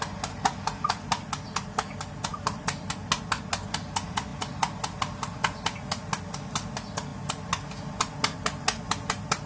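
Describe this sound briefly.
A knife chopping rapidly and evenly into a peeled, fairly ripe papaya held in the hand, cutting it into thin strips.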